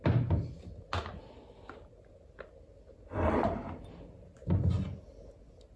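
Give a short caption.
Glass jam jars and a plastic funnel knocking as they are set down and moved about on a wooden board while jars are filled: four separate knocks, the third one longer and rougher.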